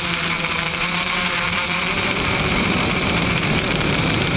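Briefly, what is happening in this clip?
Electric motors and propellers of an FPV drone, heard through its onboard camera: a steady buzzing whine that wavers in pitch with the throttle, over rushing air.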